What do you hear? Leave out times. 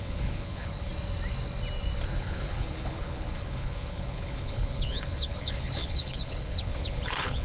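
Open-country ambience.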